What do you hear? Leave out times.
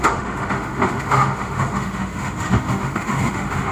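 Komatsu PC200 hydraulic excavator's diesel engine running steadily while its bucket scrapes and knocks against broken asphalt chunks, with repeated clanks and thuds.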